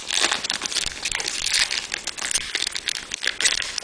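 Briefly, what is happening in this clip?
Foil Pokémon booster pack wrapper being pulled open and crinkled in the hands, a dense run of crackling tears and rustles.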